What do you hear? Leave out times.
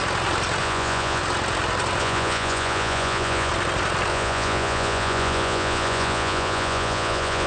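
Engine of a Fordson County crawler bulldozer running at a steady, even speed as the machine pushes soil with its blade.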